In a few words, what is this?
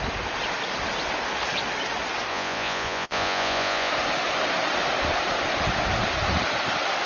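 dog chewing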